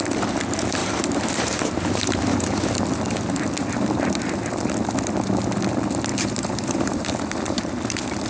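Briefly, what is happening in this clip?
Small open fire crackling: dense, irregular pops and snaps over a steady low hiss.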